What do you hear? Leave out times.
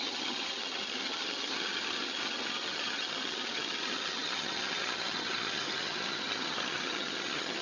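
Eurocopter EC135 helicopter's twin turboshaft engines running on the ground with the rotor turning.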